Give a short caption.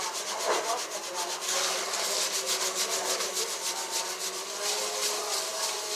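Fingertips scrubbing a shampoo-lathered scalp: a steady, rapid wet rubbing of foamy hair.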